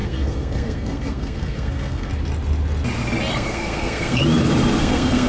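A car engine running at a low idle, then a car engine revving up briefly and settling into a loud, steady idle, with voices in the background.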